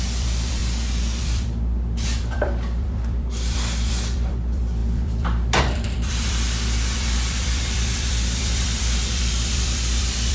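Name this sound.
spray can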